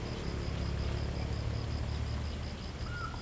Hualong Ln., Yuchi Township - Bird calls
Bird sounds
Zoom H2n MS+XY